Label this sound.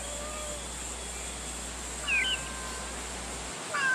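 cat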